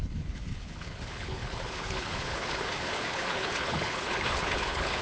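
Fountain water pouring from a spout into a stone basin: a steady splashing hiss over a low rumble.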